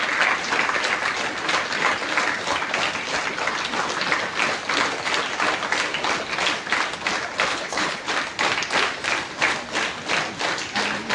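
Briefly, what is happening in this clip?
A crowd applauding with dense hand clapping.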